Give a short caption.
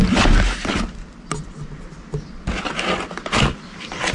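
A cardboard product box being handled and opened by hand: irregular knocks, scrapes and rubbing of cardboard.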